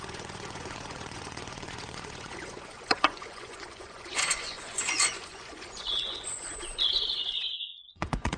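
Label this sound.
water pump engine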